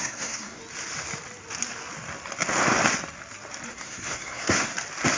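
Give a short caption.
Leafy weeds rustling and crackling in irregular bursts as they are pulled by hand and pressed into a sack while weeding a pea crop, with a few sharp snaps of stems.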